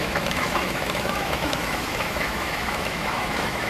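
Steady indoor background noise with faint, indistinct voices.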